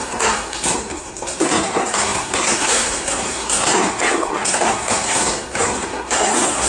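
Clear plastic toy packaging being handled and pulled off a plastic playset: irregular crinkling and crackling with small knocks of plastic on plastic.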